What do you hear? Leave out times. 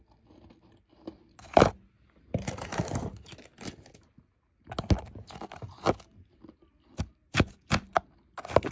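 Blended, powdery ice being chewed close to the microphone: crisp, irregular crunches.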